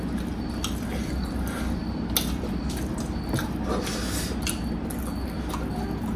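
People chewing and eating steamed momos, with scattered small clicks over a steady low hum.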